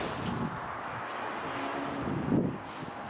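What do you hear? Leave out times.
A sudden loud bang.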